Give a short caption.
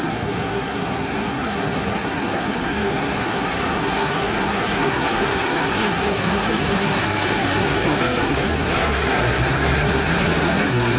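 Mercedes-Benz Actros heavy-haul trucks' diesel engines running under load while pulling the transformer, mixed with heavy rolling and road noise.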